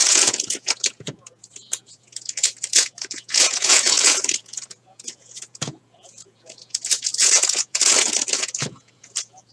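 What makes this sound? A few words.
card pack wrapper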